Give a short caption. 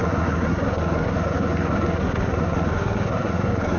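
Lawn mower engine running steadily at mowing speed.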